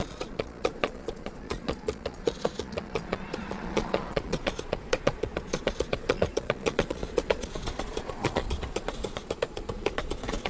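Skateboard wheels rolling along a concrete sidewalk: a steady rumble crossed by a quick, irregular run of clicks and rattles.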